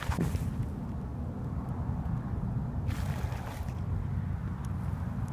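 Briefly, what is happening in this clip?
Handling noise from a handheld phone microphone.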